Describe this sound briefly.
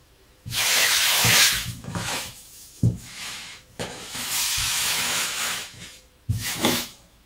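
Pastry dough being worked on a floured countertop with a wooden rolling pin: two stretches of dry scraping noise.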